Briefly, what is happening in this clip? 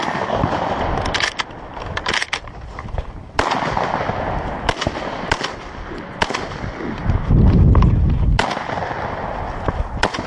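Shotgun fired at steel targets: about a dozen sharp reports at uneven intervals, some in quick pairs.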